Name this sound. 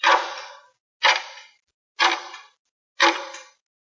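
countdown timer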